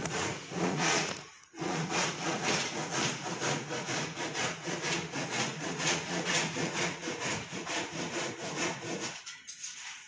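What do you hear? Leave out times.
Wood being worked with a tool: a continuous rasping, rubbing noise.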